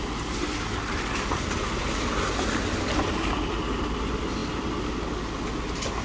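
Steady low rumble of vehicles on a gravel road, from tanker trucks and a pickup moving slowly past, mixed with wind buffeting the microphone.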